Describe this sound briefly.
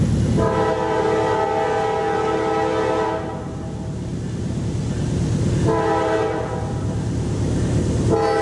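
Diesel freight locomotive horn sounding a long blast, a short blast and a long blast.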